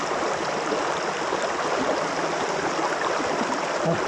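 Shallow creek running over a gravel and cobble bed: a steady rush of water.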